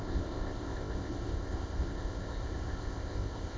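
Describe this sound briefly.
CSX diesel locomotive rumbling steadily at low speed with a constant low drone.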